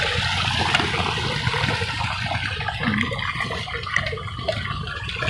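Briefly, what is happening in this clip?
Small stream rushing steadily down a ditch.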